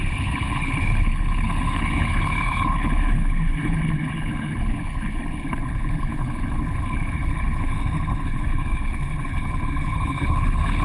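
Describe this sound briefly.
Harley-Davidson police motorcycle's V-twin engine running at low riding speed.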